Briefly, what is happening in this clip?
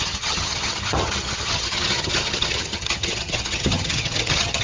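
Ground fountain fireworks hissing and crackling as they spray sparks, punctuated by four sharp firecracker bangs.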